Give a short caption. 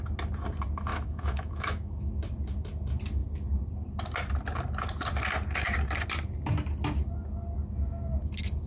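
Plastic toy trains and track pieces being handled: irregular clicks and small clatters.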